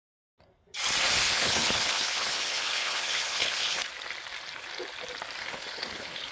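Marinated chicken leg pieces sizzling in hot oil in a frying pan. The sizzle starts abruptly about half a second in, then drops to a quieter level about three and a half seconds in.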